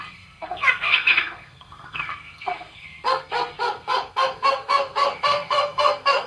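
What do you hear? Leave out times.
Bird-like animal calls: several short, high, falling chirps.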